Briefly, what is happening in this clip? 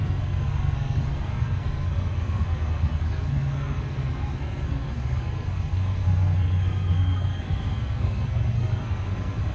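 Outdoor ambience.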